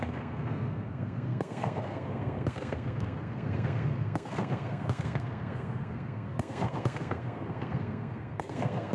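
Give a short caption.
Consumer firework cakes firing, the three 6-shot tubes of a Black Cat Picnic Pack.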